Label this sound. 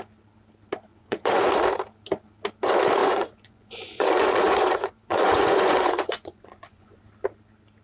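sewing machine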